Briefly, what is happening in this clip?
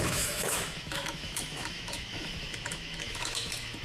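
Metal parts of a 6L80 automatic transmission's clutch drum clicking and clattering as they are worked apart by hand with a pick on a steel bench.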